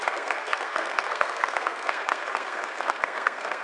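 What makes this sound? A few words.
applause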